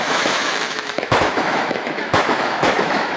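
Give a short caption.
Fireworks going off in quick succession.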